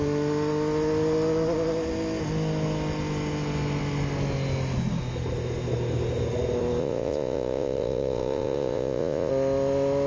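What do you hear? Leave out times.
Triumph Daytona 675R's three-cylinder engine running under steady throttle on the move, its pitch slowly climbing.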